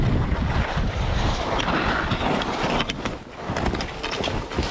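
Wind buffeting the microphone of an action camera on a skier moving fast downhill, over the hiss and scrape of skis on packed snow. In the second half, a few sharp clicks and scrapes come through as the skis run over the rougher tracked snow.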